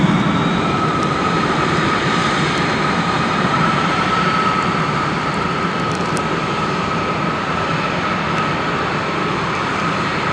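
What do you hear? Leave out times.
Boeing 737 jet engines running at idle as the airliners taxi to the runway.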